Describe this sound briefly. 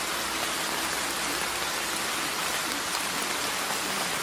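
Steady, even rainfall: a continuous wash of rain hitting surfaces.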